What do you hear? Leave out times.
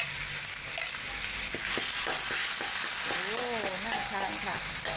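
Chili paste frying with a steady sizzle in oil in a wok, while a metal ladle stirs and scrapes it, tapping against the wok with frequent short clicks.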